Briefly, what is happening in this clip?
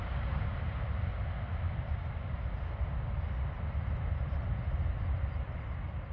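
Boeing 767-300 airliner's twin jet engines during a landing: a steady whine that falls in pitch as the plane passes and touches down.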